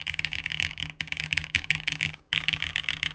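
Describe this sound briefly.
Fast, continuous typing on a Kaze TKL custom mechanical keyboard: O-ring-mounted polycarbonate plate, lubed and filmed Ultraglide linear switches, PBT keycaps. The stream of keystrokes breaks off briefly a few times.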